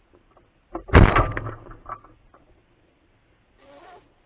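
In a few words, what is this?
shotgun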